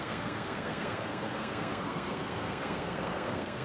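Steady road traffic noise of motorbikes, scooters and cars crossing a bridge, an even hum of engines and tyres.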